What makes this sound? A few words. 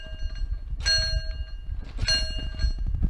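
crossing bell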